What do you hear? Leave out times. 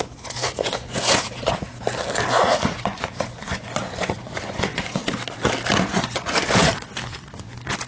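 Small cardboard blind box being torn open by hand: irregular tearing, snapping and crackling of the card as the flap is forced up.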